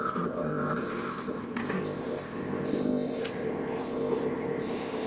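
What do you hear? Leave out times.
Car engine running at low speed as the car creeps along.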